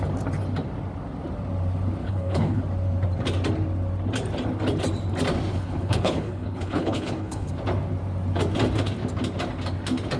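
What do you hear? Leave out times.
Komatsu PC200-8 excavator's six-cylinder diesel engine running steadily while the boom and bucket are worked, with repeated sharp knocks and clanks over the engine note.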